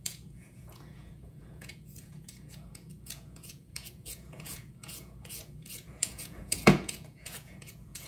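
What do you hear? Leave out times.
Hand-held vegetable peeler scraping the skin off a raw potato in many short, quick strokes, with a few louder sharp knocks.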